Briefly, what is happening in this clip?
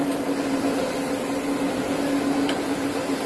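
Two-brush carpet scrubbing machine running as it is pushed over the carpet, its brushes working the fibres: a steady motor hum with a constant low tone.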